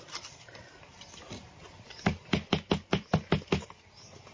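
Kitchen knife chopping at a hard betel nut on a banana leaf: about ten quick, sharp strikes in a second and a half, starting about two seconds in.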